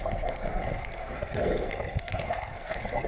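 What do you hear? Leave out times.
Muffled underwater sound picked up through an underwater camera: water sloshing and gurgling.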